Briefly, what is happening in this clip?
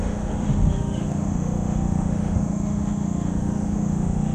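Boat engine running steadily at constant speed, with a low, even hum and wind rushing across the microphone.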